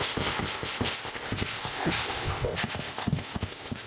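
Gunfire: many shots in quick, irregular succession, as in a burst of automatic and rifle fire.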